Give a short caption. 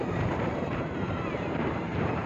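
Bell 206-type light turbine helicopter at full rotor speed, lifting off and climbing away: a steady turbine whine under the fast, continuous chop of the main rotor.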